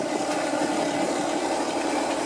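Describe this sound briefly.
Diesel multiple-unit passenger train running past.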